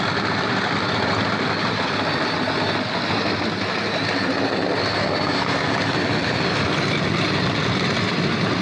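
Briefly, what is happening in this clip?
Hornby 0-6-0 model locomotives pulling a rake of wagons around the track: a steady rattling whir with fine clicking of wheels over the rail joints, swelling and fading a little as the train passes.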